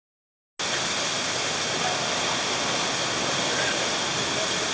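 A short gap of dead silence, then the steady, even rushing of Niagara's Horseshoe Falls, heard from a tunnel portal directly behind the curtain of falling water.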